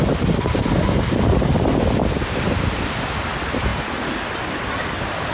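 Choppy sea surf washing through shallow water, with wind buffeting the microphone. The rumble eases about one and a half seconds in, leaving a steadier hiss of water.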